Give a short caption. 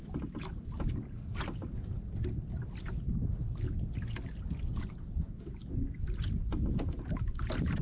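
Wind buffeting the microphone over water lapping against the hull of a small outrigger canoe, with many short, irregular splashes and knocks throughout.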